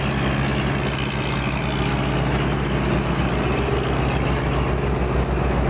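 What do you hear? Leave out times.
Engine of a rotary snowplow (snow blower) running steadily at an even speed, a constant low hum with no revving.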